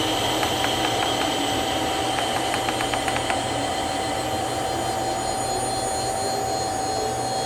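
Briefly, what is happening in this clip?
A one-horsepower three-phase mill motor, fed by a variable frequency drive that has not yet been programmed, gives a steady electrical whine.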